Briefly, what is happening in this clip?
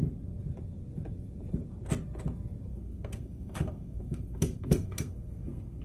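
Palette knife tapping and dabbing thick oil paint onto a stretched canvas: a scatter of light ticks and taps.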